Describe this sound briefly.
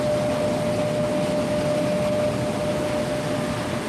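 Steady rush of water pouring through a river hydroelectric dam, with one steady tone running through it.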